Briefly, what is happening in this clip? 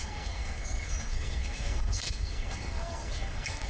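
Rural outdoor ambience: birds chirping here and there over a steady low wind rumble on the microphone, with a few sharp clicks or knocks.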